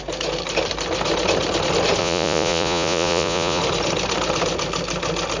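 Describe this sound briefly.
Domestic sewing machine stitching a seam.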